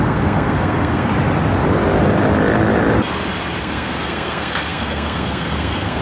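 Road vehicle noise: a car's engine and tyres growing louder, cut off abruptly about three seconds in, followed by steadier, quieter street traffic noise.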